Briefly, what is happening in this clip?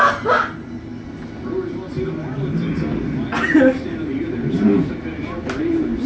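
Several people laughing and groaning, with short pained cries, reacting to the burn of a super-hot peanut.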